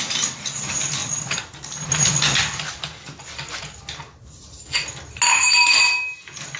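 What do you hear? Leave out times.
Metal tools and car suspension parts clanking and scraping in irregular bursts.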